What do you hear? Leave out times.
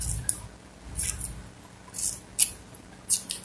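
Small scissors snipping green satin ribbon, a couple of dozen quick, crisp snips at an irregular pace, as notches are cut into the edges of ribbon leaves.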